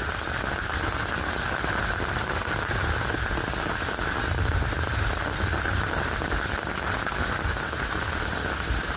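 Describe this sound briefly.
Heavy rain falling on an umbrella: a dense, steady hiss of countless drop impacts.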